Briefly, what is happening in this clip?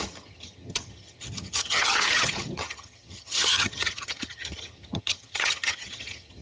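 Bamboo shoots being handled and peeled by hand: irregular tearing and crackling of their stiff husks, with a few sharp snaps.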